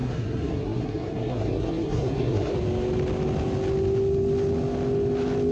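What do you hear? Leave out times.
Yamaha R1 60th Anniversary's crossplane inline-four, through an Austin Racing exhaust, heard from the rider's seat while under way.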